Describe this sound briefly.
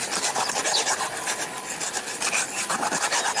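A large knife scraping and cutting through a whole pomfret on a wooden stump block, with sharp knocks each time the blade hits the wood, repeated irregularly throughout.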